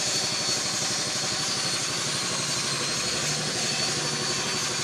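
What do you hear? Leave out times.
Single-cylinder horizontal diesel engine running steadily at idle, with a thin high whine that wavers up and down in pitch over it.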